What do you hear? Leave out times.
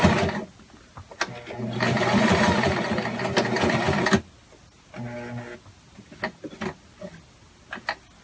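Electric domestic sewing machine stitching through layers of fleece at a slow, even pace.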